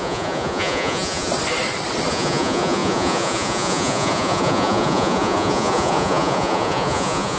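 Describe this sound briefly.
A heritage passenger train hauled by steam locomotive 313.902 and diesel locomotive T211.042 rolls past close by, its coaches' wheels rumbling and clattering on the track.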